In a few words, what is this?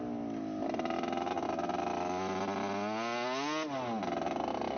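motorcycle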